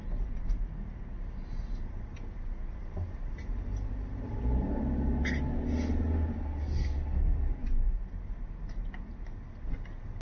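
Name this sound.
car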